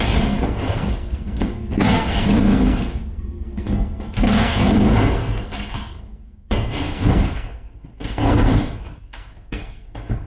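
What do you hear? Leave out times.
Cordless drill-driver whirring in repeated short bursts as it backs screws out of a dishwasher's stainless steel top panel, with a couple of sharp metallic clicks.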